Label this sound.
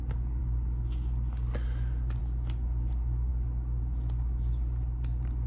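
card pack wrapper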